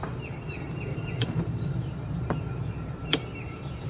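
A 12-volt relay clicking sharply twice, about two seconds apart, with fainter ticks between, as a magnet moved past its reed switch switches it on and off. Repeated high chirps and a steady low hum sit in the background.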